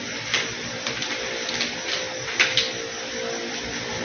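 Sheets of printed paper being handled and turned over, rustling and crackling in several short bursts, loudest about two and a half seconds in, over a faint steady hum.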